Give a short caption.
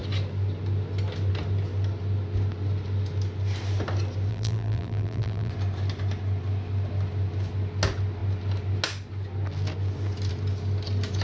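Scattered light plastic clicks and knocks from handling an HP LaserJet MFP laser printer's plastic scanner panel while a flat ribbon cable is worked through it, over a steady low pulsing hum.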